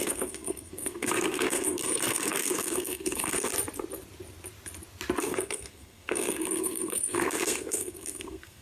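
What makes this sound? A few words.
cat toy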